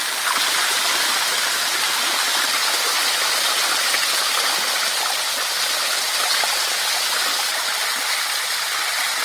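Spring water running steadily from a bamboo spout and down a small stone waterfall into a shallow pool.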